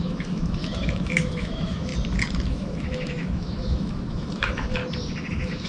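Two kittens eating wet cat food from a plastic tray: faint smacking and chewing with small clicks of mouths and paws against the tray, more of them in the second half.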